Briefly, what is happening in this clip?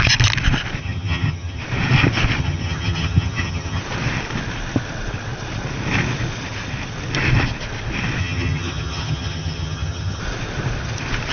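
Wind buffeting the microphone over surf washing against jetty rocks.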